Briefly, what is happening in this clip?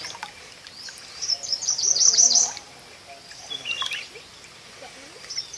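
Wild birds calling.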